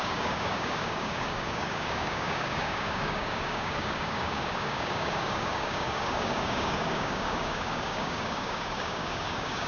大屯溪, 淡水區, New Taipei City - At the river to the sea
At the river to the sea, the waves
Zoom H2n MS+H6 XY
15 April 2016, ~09:00